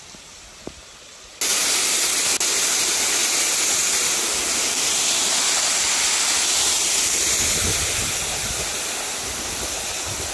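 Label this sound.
waterfall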